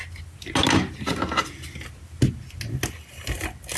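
Cardstock handled and shifted on a wooden tabletop: soft paper rustles and light taps, the loudest about a second in and another about two and a half seconds in.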